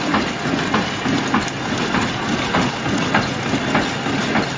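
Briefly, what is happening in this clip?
High-speed tea bag packing machine with tag attacher running.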